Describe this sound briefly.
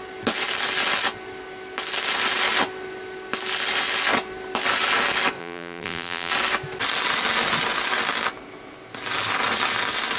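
Stick welding on steel.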